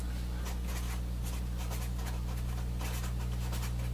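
Felt-tip marker writing on paper, faint scratchy strokes as a letter and arrow are drawn, over a steady low hum.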